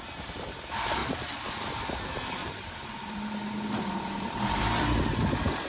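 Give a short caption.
Case 580G backhoe loader's diesel engine running.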